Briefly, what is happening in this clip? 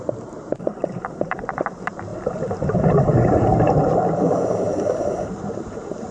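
Scuba diver's breathing heard underwater.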